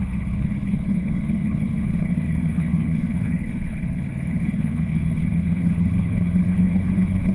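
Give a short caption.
Motorcycle engine running under way as it is ridden, heard from the rider's position.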